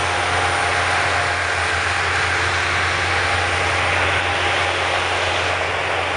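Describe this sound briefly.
Twin-turbofan business jet on approach with its landing gear down, its engines giving a steady drone.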